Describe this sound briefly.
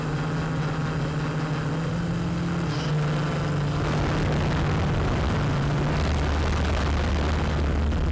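Quadcopter drone's motors and propellers running, a loud steady hum over hiss whose pitch shifts in steps as the drone flies.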